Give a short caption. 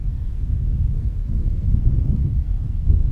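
Wind buffeting the microphone: a gusty low rumble that rises and falls.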